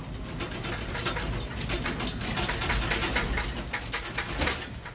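Deep rumble with continuous rattling and clattering as a house and its contents shake during an earthquake.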